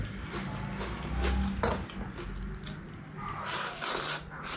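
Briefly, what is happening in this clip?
Close-up eating sounds of egg chow mein being chewed, with wet mouth smacks.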